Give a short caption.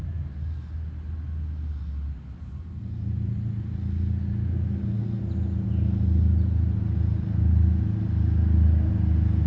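2012 Mercedes E63 AMG's twin-turbo V8 running through a modified exhaust with downpipes and a custom X-pipe.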